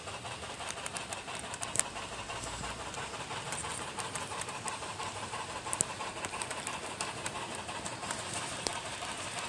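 Model freight train cars rolling past on roadbed track: a steady clatter of small wheels on the rails, with a few sharp clicks, the loudest about one and a half seconds in.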